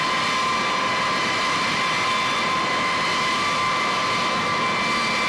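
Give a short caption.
B-52H Stratofortress's Pratt & Whitney TF33 turbofan engines running with a loud, steady high whine over a broad rushing noise.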